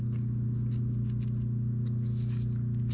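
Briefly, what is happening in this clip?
A steady low electric hum from running shop machine motors, with faint light clicks of small metal fixture parts being handled.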